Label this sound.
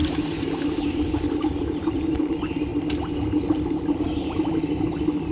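chirping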